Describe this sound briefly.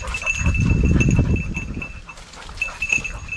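Close, heavy panting breaths with footfalls on a dirt forest trail.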